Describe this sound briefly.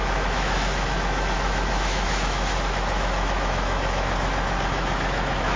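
Diesel power unit of a Rotochopper B66 grinder running steadily: a loud, even drone with a faint steady whine above it. Short hisses cut in several times.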